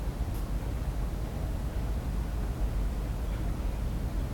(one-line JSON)
{"title": "Shueilin Township, Yunlin - Early in the morning", "date": "2014-02-01 05:30:00", "description": "On the second floor, Early in the morning, Chicken sounds, Zoom H6 M/S", "latitude": "23.54", "longitude": "120.22", "altitude": "6", "timezone": "Asia/Taipei"}